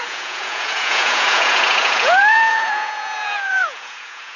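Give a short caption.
Goofy's Sky School wild mouse roller coaster car running along its track, the rush of wheels and wind rising and falling through the turns. It is broken by about five short high screams from the riders.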